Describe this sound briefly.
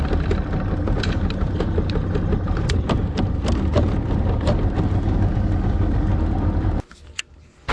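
A boat's outboard motor running as the boat travels across the lake: a steady low rumble with scattered clicks and knocks.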